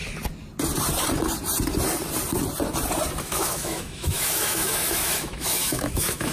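Corrugated cardboard shipping box being handled and its flaps pulled open: scraping and rustling cardboard with a few sharp knocks, starting about a second in.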